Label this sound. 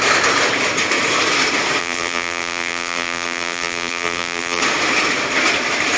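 rain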